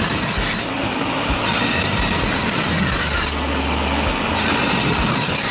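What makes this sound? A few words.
table saw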